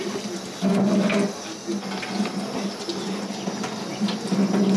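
Water running from a kitchen tap into a sink, with a low hum and a few light knocks from food preparation at the counter.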